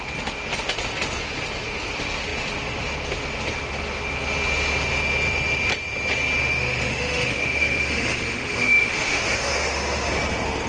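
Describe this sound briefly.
A locomotive-hauled Corail Intercités passenger train approaches and passes close by.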